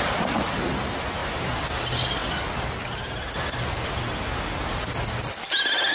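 Outdoor ambience with a steady hiss and a few short series of quick, very high chirps. About five and a half seconds in, a shrill, rapidly wavering trilling call from common kestrels at the nest begins.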